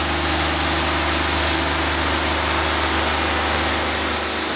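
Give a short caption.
Wood-Mizer LT40 Wide hydraulic bandsaw mill running, its engine droning steadily.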